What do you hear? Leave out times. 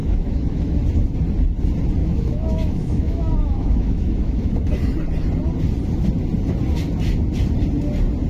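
Steady low rumble of road and running noise inside a moving KamAZ-6282 battery-electric city bus.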